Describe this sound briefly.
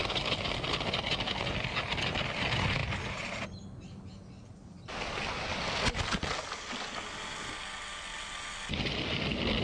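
LEGO train running along plastic track as heard from a camera riding on it: a continuous running rattle from the small motor and wheels, with frequent sharp clicks.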